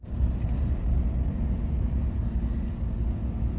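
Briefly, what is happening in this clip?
Scania truck's engine and road noise heard from inside the cab while driving: a steady low rumble.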